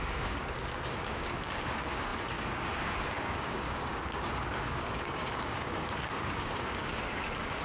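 Steady rain with a crackling fireplace: an even, faint hiss of rain with many small, sharp crackles scattered through it.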